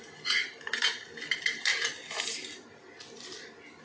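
Scattered light clicks and taps of kitchen things being handled and set down on a stone counter: a plate holding steel measuring cups and spoons, then a plastic chopping board. The clicks come in the first couple of seconds and die down after.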